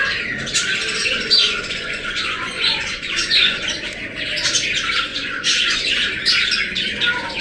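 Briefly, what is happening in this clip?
A flock of budgerigars chattering.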